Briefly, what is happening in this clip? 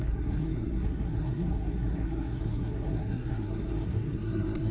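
Kioti RX7320 tractor's diesel engine running steadily as heard inside its cab while driving.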